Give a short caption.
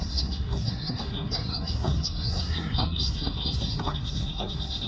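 A small bird chirping.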